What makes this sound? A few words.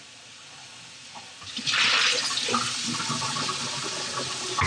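water tap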